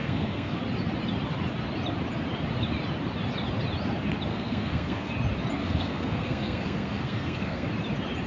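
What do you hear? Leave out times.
Outdoor ambience.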